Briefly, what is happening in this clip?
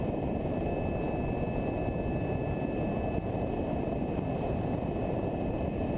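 Onboard sound of a radio-controlled model plane in flight: steady wind rush over the camera with a thin high whine from the motor and propeller.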